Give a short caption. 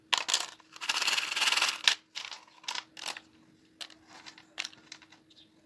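Slate pencils clicking and clattering against each other and a plastic tub as they are handled: a run of sharp clicks.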